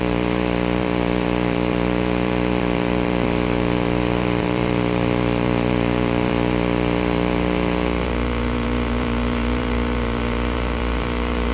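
A steady mechanical hum made of several fixed tones over a low hiss, changing a little about seven and a half seconds in.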